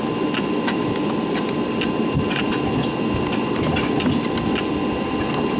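Light regular ticking, about three ticks a second, over a steady low hum and a faint steady whine.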